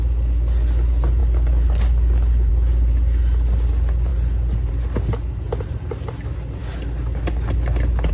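A cloth rubbing and scrubbing on a leather purse strap and its metal buckle, a soft rustling with scattered light clicks, over a steady low hum.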